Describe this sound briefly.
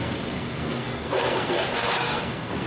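Chicken pieces sizzling steadily on a charcoal grill as tare sauce is brushed over them.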